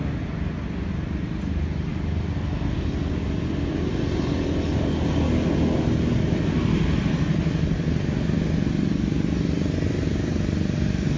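A vehicle engine running steadily, its hum growing louder about a third of the way in and holding.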